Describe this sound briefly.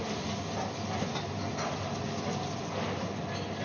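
Steady hum and rush of a commercial kitchen extraction hood, with irregular taps of a chef's knife cutting bread into cubes on a plastic cutting board.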